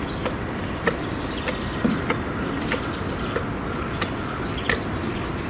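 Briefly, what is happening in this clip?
Small horse eating feed from a plastic bucket: irregular sharp crunching clicks of chewing over a steady outdoor background.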